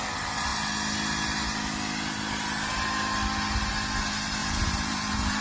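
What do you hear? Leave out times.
Radio-controlled paramotor's motor and propeller droning in flight.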